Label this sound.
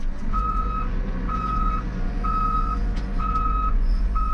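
backhoe loader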